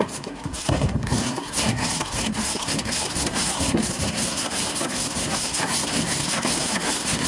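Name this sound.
gas engine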